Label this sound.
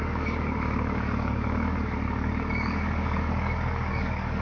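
truck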